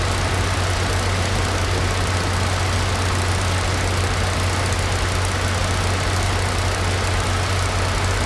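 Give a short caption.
Freshly rebuilt Rolls-Royce Merlin XX V12 aero engine running steadily on a test stand, turning its propeller.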